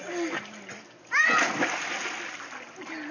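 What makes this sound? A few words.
pool splash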